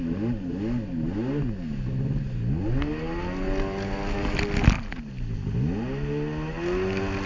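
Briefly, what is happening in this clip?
Jet ski engine running hard, its pitch rising and falling again and again as the throttle is worked through turns, with sudden bursts of splashing spray.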